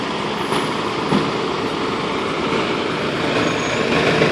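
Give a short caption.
Street traffic.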